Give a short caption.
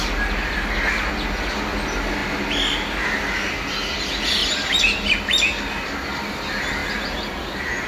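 Dawn birdsong: many short chirps and calls from several birds.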